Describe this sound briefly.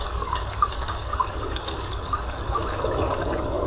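Drift Away white noise and sleep sound machine playing its recorded nature sounds in turn through its speaker. It starts with a steady watery hiss.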